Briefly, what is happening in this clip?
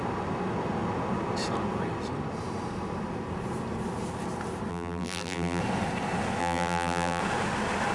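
Steady engine and tyre road noise of a car cruising along a highway, heard from inside the cabin.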